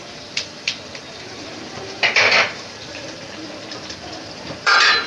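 Spatula clicking and scraping against an aluminium cooking pan, then a lid set down on the pan near the end with two sharp metallic clanks that ring briefly.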